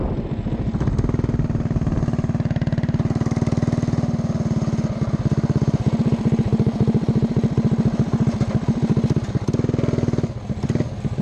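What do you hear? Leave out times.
Predator 212 Hemi single-cylinder four-stroke engine on a Coleman CT100U mini bike running under way, heard close up from on the bike, with the throttle dropping off briefly a few times.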